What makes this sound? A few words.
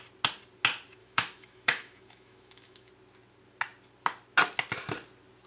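spice shaker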